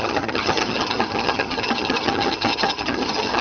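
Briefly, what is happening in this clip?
REMU Crossover screening bucket on an excavator running, its screen rattling as soil sifts through and pours out, over the excavator's engine.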